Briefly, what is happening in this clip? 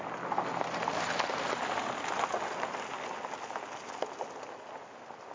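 Car tyres crunching over a dirt and gravel road as the car passes.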